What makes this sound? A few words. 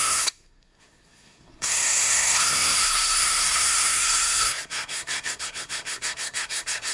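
drill and sandpaper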